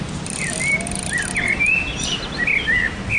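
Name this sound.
bird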